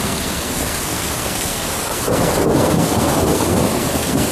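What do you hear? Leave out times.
Heavy rain falling steadily, with thunder.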